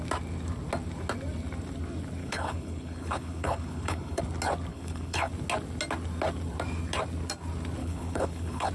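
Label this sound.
stirring spoon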